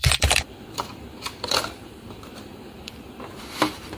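Clear plastic clamshell food container being handled: a quick run of plastic clicks and crackles just after the start, then a few light taps and clicks, one sharper near the end.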